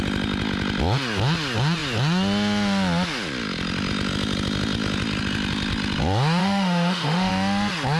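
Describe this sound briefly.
Stihl top-handle chainsaw running and cutting into a poplar trunk. Its engine note holds steady.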